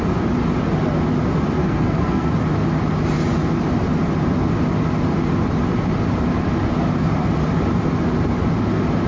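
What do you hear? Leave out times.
Rubber-tyred Montreal Metro train running at speed through a tunnel, heard from inside the car.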